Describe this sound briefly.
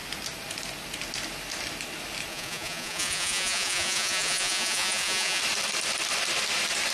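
Popondetta N-gauge model of a Tobu 500 series Revaty train running on model track.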